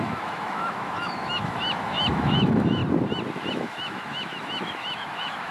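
Gulls calling in a steady series of short, arched cries, about three a second, beginning about one and a half seconds in. A low rumbling noise runs underneath and swells loudest about halfway through.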